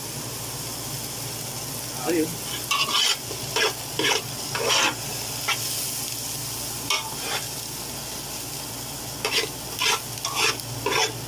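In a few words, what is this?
stirring pot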